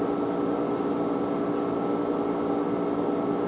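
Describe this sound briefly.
Front-loading washing machine running: a steady machine hum with several fixed tones.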